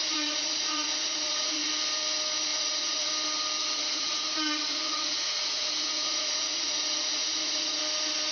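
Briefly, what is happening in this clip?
Spindle of a mini 500 W CNC router running at a steady high pitch while its 4 mm bit carves a relief into a wooden panel.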